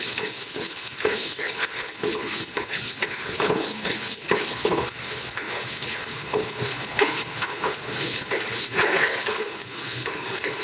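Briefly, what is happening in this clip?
Chopped garlic sizzling in hot cooking oil in a frying pan, stirred with a wooden spatula whose strokes click and scrape against the pan throughout the steady sizzle.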